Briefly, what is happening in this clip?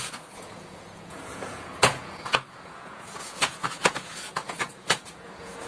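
Kitchen knife slicing raw pork and knocking against a plastic cutting board: irregular clicks and taps.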